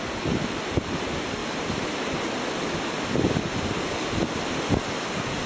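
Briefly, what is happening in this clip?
Wind buffeting the camera microphone: a continuous rushing noise that rises and falls in irregular gusts.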